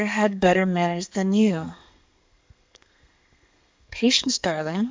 Speech > Solo speech
Character Voice Pack: Smooth-Talking Villain (slick / smug / charming but dangerous)
A slick, sinister voice pack for a charismatic villain. Ideal for cutscenes, audio dramas, or antagonists with flair. 1. Greeting / Introduction “Ahh… you finally made it. I was beginning to think fear had better manners than you.” 2. Idle / Casual Line “Patience, darling. Great catastrophes take time to prepare properly.” 3. Mocking / Taunting “Oh, you thought that would hurt me? Adorable. Do it again—I could use a laugh.” 4. Annoyed / Cold “Tread lightly. I only smile before the screaming starts.” 5. Command / Threat “Leave the room. And if you value your fingers, don’t touch a thing on your way out.” 6. Victory / Satisfied “It’s done. All the little pieces fell exactly where I placed them. You were never playing the game. You were the game.”
voiceover, darkdialogue, script, smoothoperator, villainvoice